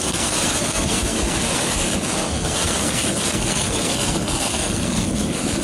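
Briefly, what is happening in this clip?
Wind rushing over the microphone in surges over a steady low rumble, the riding noise of a motorcycle on the move.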